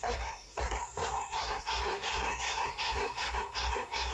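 Newfoundland dog panting rapidly and evenly, about four breaths a second, faint. This is the huffing and puffing of first-stage labour.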